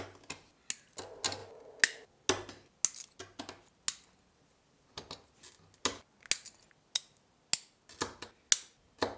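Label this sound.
glass cutter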